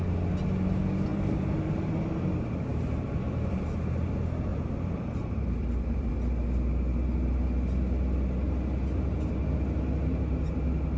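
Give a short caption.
Car engine and road noise heard from inside the cabin while driving.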